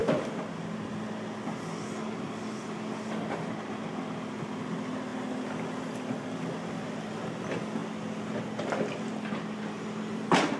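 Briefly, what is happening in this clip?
Tracked excavator's diesel engine running steadily while its bucket digs through rocky rubble, with scattered knocks and scrapes.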